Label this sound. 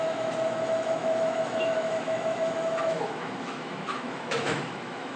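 linear accelerator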